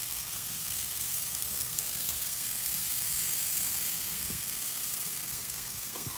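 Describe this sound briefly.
Marinated chicken pieces and potato slices sizzling steadily on the grates of a four-burner gas grill on its lowest flame. Metal tongs handle the pieces now and then as the chicken is turned.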